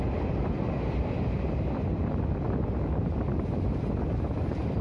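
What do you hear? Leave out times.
Jan Shatabdi Express passenger train running at speed, heard from an open coach doorway: a steady rumble and rattle of the wheels and coaches on the rails.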